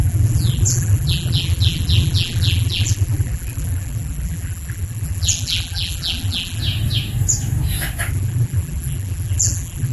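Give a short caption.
Small birds chirping over and over, with several quick runs of rapidly repeated high notes, over a steady low rumble.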